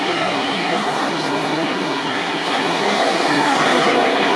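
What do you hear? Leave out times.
Steady outdoor background noise, an even rushing hiss with no distinct events.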